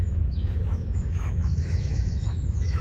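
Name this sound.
bird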